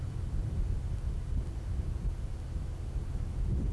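Steady low rumble of wind buffeting an outdoor microphone.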